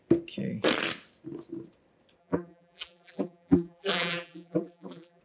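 An oracle card deck being shuffled by hand: a run of short taps and slaps of cards, with two longer rustling bursts about a second in and about four seconds in.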